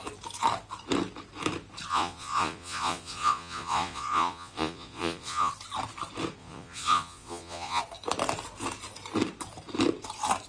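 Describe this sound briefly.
A person biting and chewing hard ice cubes.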